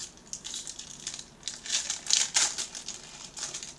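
Foil wrapper of a Bowman Draft baseball card pack crinkling in gloved hands, in irregular crackly rustles that are loudest about halfway through.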